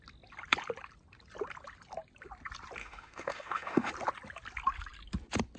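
Water trickling and splashing as a freshly caught fish is washed and cleaned by hand, with irregular clicks and handling noises. Near the end a run of quick, rhythmic strokes starts, about five a second.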